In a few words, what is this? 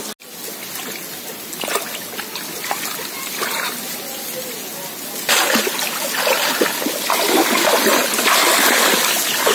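wading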